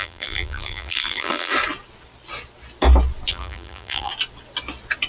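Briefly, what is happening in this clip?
Eating sounds: chopsticks and spoons clicking and clinking against bowls.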